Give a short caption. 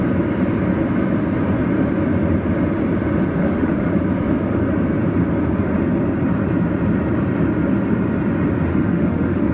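Steady, unchanging drone of a jet airliner in flight, engine and airflow noise as heard from inside the cabin, with a few faint steady hums in it.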